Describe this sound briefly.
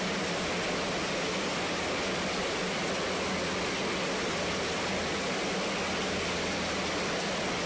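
Heavy rain falling steadily on a tent's fabric canopy and the wet ground around it: a loud, unbroken downpour with no thunder.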